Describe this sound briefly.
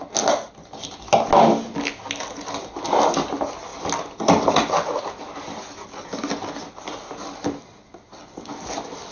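Unboxing sounds: a cardboard box and its packaging rustling and scraping, with irregular light knocks and clicks as carbon-fibre shooting-stick sections are taken out and laid on a wooden table.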